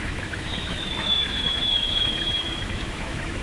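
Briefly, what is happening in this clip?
High-pitched bird calls over a steady background hiss.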